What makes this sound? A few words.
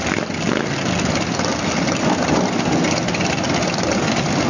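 motorcycle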